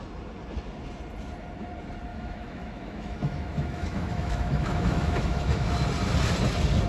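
A Renfe Alvia train passing close by. Its running noise and wheel-on-rail rumble grow steadily louder from about three seconds in as it draws level, with a light clatter of wheels over the track.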